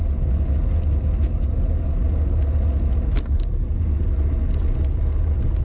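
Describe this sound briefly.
Steady wind rumble on a bicycle-mounted camera's microphone, mixed with tyre noise on asphalt while riding, and scattered sharp clicks and ticks.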